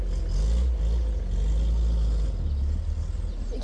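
1989 Marlin Roadster's engine running at low revs as the open two-seater pulls away in first gear, its note shifting a little. A brief sharp noise sounds near the end.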